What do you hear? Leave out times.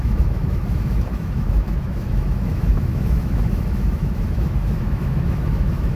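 Steady road and engine rumble heard inside the cabin of a car cruising on a highway.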